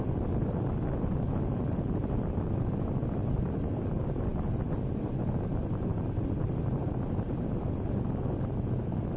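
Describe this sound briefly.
TVS Apache RTR 180 motorcycle's single-cylinder engine running at a steady cruise, with wind noise on the microphone.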